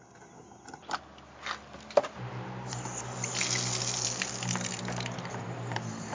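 A few short knocks, then about two seconds in water starts gushing steadily from an opened tap, with a low hum in the pipes underneath: the house plumbing being drained after the main water supply has been shut off.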